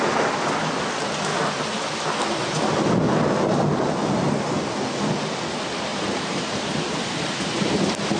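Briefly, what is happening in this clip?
Heavy rain falling hard and steadily.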